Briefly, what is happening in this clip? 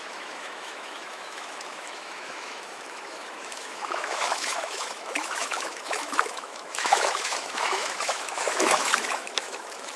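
Shallow stream running steadily over stones.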